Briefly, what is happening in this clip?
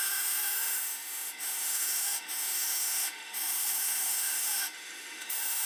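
Turning gouge cutting a spinning red cedar blank on a wood lathe: a hissing shaving sound that comes in passes with short breaks.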